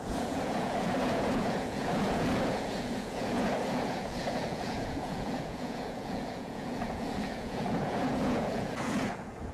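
A train passing on the adjacent track, heard from the open door of a moving express coach: a loud rush of wheels and rail clatter that starts just under half a second in and drops away suddenly about nine seconds in as its last coach goes by. The quieter running noise of the train being ridden carries on underneath.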